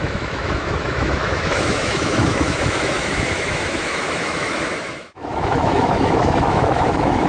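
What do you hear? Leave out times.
Bernina Express electric train of the Rhaetian Railway running, heard from an open carriage window: a steady rush of wheel and rail noise mixed with wind.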